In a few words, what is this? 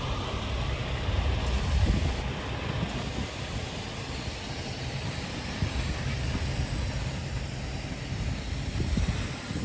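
truck engine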